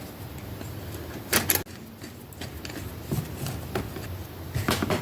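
Small metallic clicks and rattles of a rear drum-brake rod and its adjuster nut being fitted by hand at the brake arm, with a couple of sharper clicks about one and a half seconds in.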